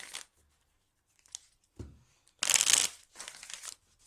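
A deck of cards shuffled by hand, in short papery bursts, with a thump about two seconds in and the loudest stretch of shuffling just before three seconds.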